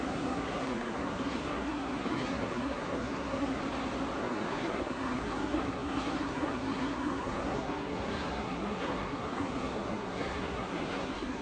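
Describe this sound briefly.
Ema-502 metro train pulling out of the station and running past at close range: traction motors whining and steel wheels running on the rails, loud and steady, with motor tones that shift in pitch as it gathers speed.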